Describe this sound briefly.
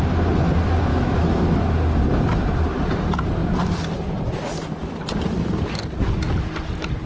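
Bass boat's outboard motor running the boat at speed, with wind buffeting the microphone and water rushing along the hull.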